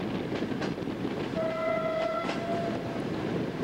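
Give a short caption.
Passenger train running, heard from inside the carriage: a steady rumble and rattle of wheels on track.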